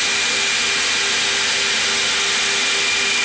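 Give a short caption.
7-horsepower router spindle of a Builders Automation 5-axis CNC stair routing machine running and cutting into a wooden stair board: a steady high whine over a constant rushing noise of cutting and chip extraction.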